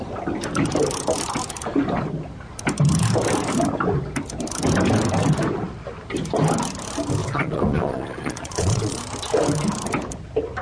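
Fishing reel being wound in repeated bursts, one every second or two, as a hooked fish is brought up on a heavily bent rod.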